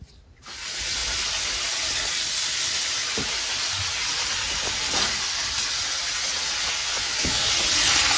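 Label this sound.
frying pan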